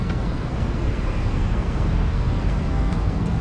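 Steady low rumble of wind buffeting the camera's microphone.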